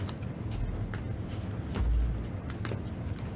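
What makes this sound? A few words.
trading cards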